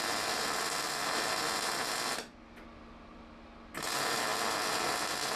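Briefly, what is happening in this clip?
DECAPOWER XTRAMIG 200SYN MIG welder in its timed spot mode, laying five welds one after another.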